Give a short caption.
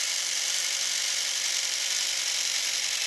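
Small electric motor spinning a 3D-printed plastic gearbox, driveshaft and rear axle of a 1/24-scale RC car conversion: a steady whir with gear whine.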